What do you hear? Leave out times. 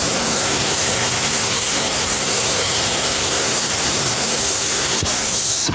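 Steady heavy rain, an even hiss.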